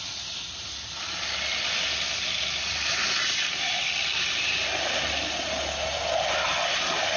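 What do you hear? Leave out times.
Garden-hose spray nozzle jetting water onto a plastic toy excavator and wet concrete: a steady, loud hiss with water splattering off the toy.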